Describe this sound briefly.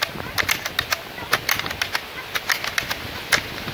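Seneca Dragonfly Mk2 multi-pump air rifle being pumped up toward 15 strokes.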